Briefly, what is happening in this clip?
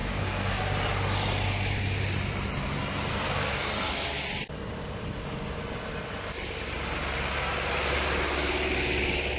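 A procession of diesel tractors driving past close by on a country road, one after another.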